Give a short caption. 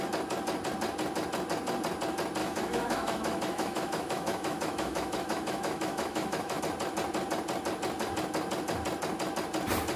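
CNY computerized embroidery machine stitching a test design: a steady, rapid rhythm of needle strokes over the hum of its motor.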